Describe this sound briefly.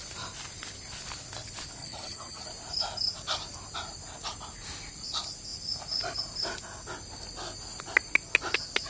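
Insects chirping in short repeated trills, with scattered knocks and thumps.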